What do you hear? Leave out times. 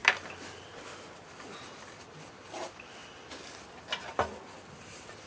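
A few light clicks and knocks with faint rustling as greasy hands are wiped on a paper shop towel.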